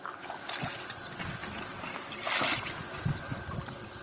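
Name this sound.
insect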